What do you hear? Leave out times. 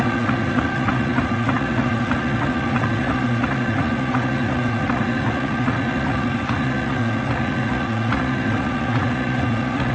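MendelMax RepRap 3D printer running a print, its stepper motors whining in several steady tones over a low hum as the extruder lays down ABS.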